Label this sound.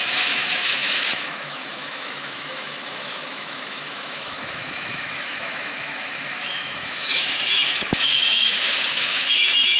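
fountain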